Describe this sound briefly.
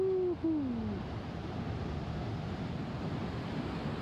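Heavy ocean surf breaking and washing over volcanic rocks, a steady rush of churning water.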